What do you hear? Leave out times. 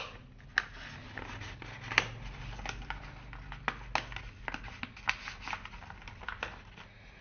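Paper rustling and crinkling in irregular bursts as a sheet of paper is folded and its creases pressed down by hand.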